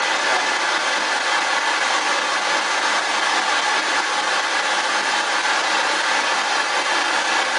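Spirit box sweeping through radio stations: a loud, steady hiss of radio static with no break.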